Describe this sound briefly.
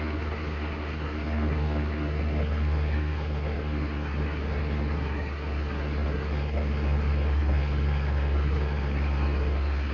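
Steady outdoor background noise: an even rushing sound with a low hum underneath, with no impacts.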